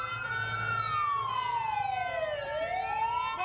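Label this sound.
fire engine siren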